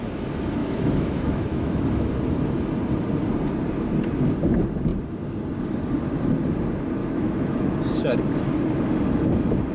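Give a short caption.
Steady low rumble of a car driving along a city street, heard from inside the cabin: engine and tyre noise.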